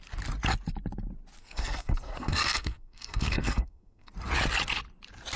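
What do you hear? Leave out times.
A wooden log scraping and grinding against a boulder.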